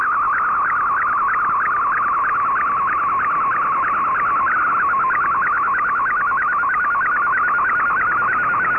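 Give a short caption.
Shortwave data signal of an MFSK64 picture transmission being received: a warbling tone near 1 kHz that wanders in pitch with the image being sent, with a fast flutter, over a hiss of band noise.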